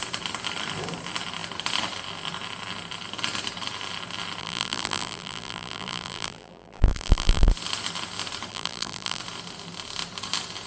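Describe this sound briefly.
MIG welder arc crackling and spitting while welding a steel brace bar into a car body shell, in several runs with short pauses between them.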